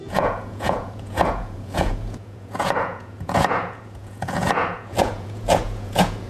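Chef's knife chopping on a wooden cutting board, slicing onion and then chopping parsley: a row of sharp knocks about twice a second.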